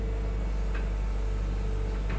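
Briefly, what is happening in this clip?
Hydraulic excavator's diesel engine running steadily under load, with a held hydraulic whine, while the boom and bucket work wet soil.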